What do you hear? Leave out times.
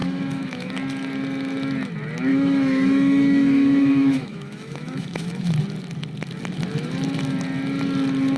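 Snowmobile engine running hard, its pitch rising and falling as the throttle is worked.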